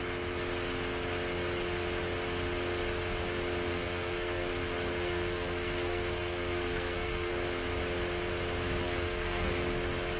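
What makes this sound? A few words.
fan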